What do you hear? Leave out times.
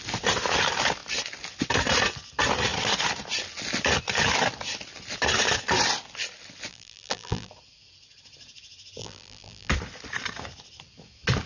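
A pickaxe digging into a bank of layered, crumbly rock.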